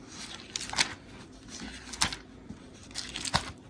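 Thin Bible pages being turned by hand: a few faint, short paper rustles about a second apart.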